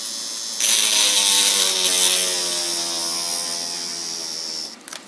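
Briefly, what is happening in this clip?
Homemade rotary cutter, a small 12-volt DC motor with a screw fixed on its shaft, whining at speed as the screw bit grinds into a thin piece of wood.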